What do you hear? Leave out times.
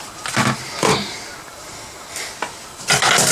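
Sporadic small clicks, taps and scrapes of hand tools and plastic parts on a laptop palmrest being worked on by hand.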